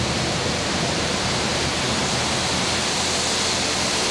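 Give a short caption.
Steady, even hiss with a faint low hum underneath: the room tone of a large aircraft hangar.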